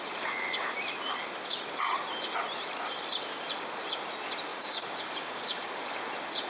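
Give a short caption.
Small birds chirping and singing in short, scattered phrases over a steady background hiss.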